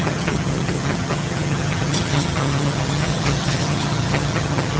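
Deep-frying stall: a steady hiss of dough sticks frying in large woks of oil over a continuous low rumble, with scattered light clicks of metal strainers and chopsticks.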